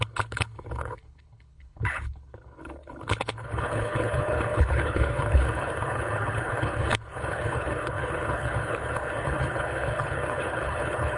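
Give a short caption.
Paintball markers firing in short sharp pops, some in quick runs, over rustling and handling noise on a marker-mounted camera.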